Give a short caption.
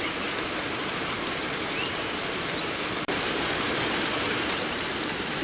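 Steady rain falling, with birds giving short chirps now and then.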